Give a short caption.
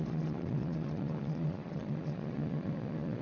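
Vehicle engine and tyres running on a wet tarmac lane: a steady low drone with the hiss of tyres on water, broken by a few sharp clicks.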